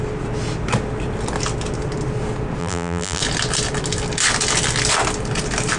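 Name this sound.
foil wrapper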